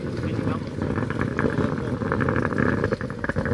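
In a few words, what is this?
tennis ball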